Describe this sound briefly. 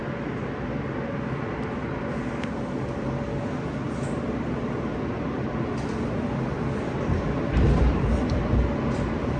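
Inside a New York subway car on the L line.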